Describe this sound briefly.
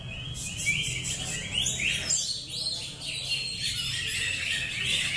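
Many caged greater green leafbirds (cucak hijau) singing at once in competition.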